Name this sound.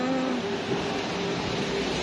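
bus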